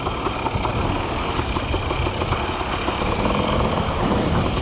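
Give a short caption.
A motor vehicle running steadily, its engine pitch rising and falling now and then.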